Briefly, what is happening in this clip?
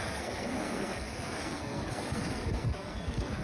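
Wind buffeting the microphone in uneven gusts, over the steady wash of sea waves.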